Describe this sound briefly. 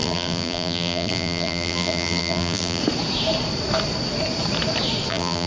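Outdoor natural ambience.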